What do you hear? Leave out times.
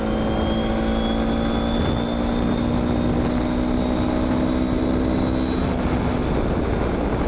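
Kawasaki KFX 700 V-Force quad's V-twin engine under way on the road, its revs climbing and levelling off several times as it accelerates. Wind rushes over the helmet microphone underneath.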